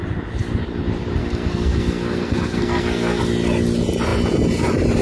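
A distant engine drone, steady in pitch, over a constant low wind rumble on the microphone. The rumble grows louder and rougher near the end.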